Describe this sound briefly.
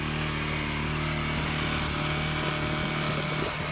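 CF Moto CForce 550 ATV's single-cylinder engine running under load while pulling through deep snow.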